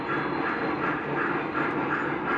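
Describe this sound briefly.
Lionel O-gauge model trains running on three-rail track: a steady rumble of wheels and motors with fine, rapid clicking.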